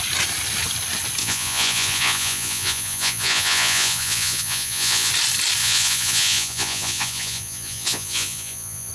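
Dry banana leaves rustling and crackling as they are pulled and torn away from around a banana bunch, loudest from about one and a half to six and a half seconds in, followed by two sharp snaps near the end. A steady high-pitched insect drone sounds underneath.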